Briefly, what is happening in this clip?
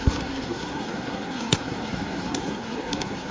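Scattered clicks from typing on a computer keyboard and clicking a mouse, a few at a time at irregular intervals, over a steady background hum.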